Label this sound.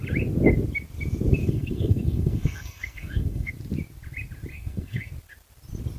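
bird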